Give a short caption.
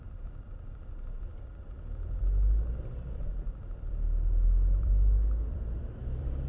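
Steady low rumble of a car driving, heard from inside its cabin.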